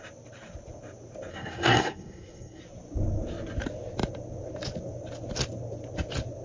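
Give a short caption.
Hands handling plastic bottles and containers of slime toppings over a glass dish of glue.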